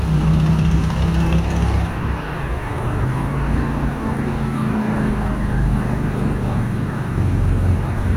Andrei Mureșanu, Cluj-Napoca, Romania - Piata Ion Agarbiceanu
A Saturday evening in the small park in Ion Agarbiceanu Square - traffic, restaurants and dogs barking.